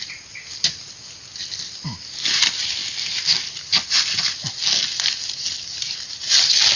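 Dry bamboo leaves and litter rustling and crackling with scattered sharp snaps as someone pushes and works through them, growing busier about two and a half seconds in and loudest near the end.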